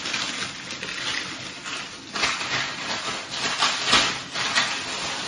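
Thin plastic takeaway bag crinkling and rustling as it is handled and pulled open, irregular crackles with a few sharper rustles.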